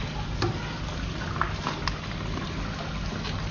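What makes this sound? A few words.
air pump handling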